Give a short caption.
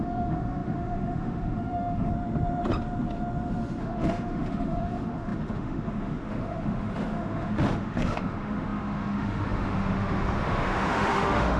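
Car driving: steady road and engine noise with a faint steady whine, scattered knocks and rattles as it goes over bumps.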